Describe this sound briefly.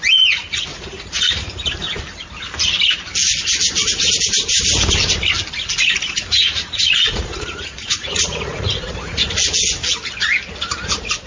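Budgerigar warbling and chattering.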